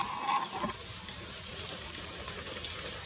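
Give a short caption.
Steady high-pitched buzz of an insect chorus in tropical forest, unchanging throughout.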